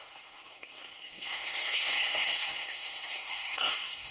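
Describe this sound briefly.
Urad dal vadas deep-frying in hot oil.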